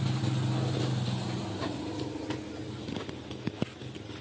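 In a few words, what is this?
vehicle engine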